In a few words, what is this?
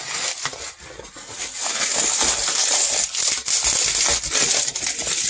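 bubble wrap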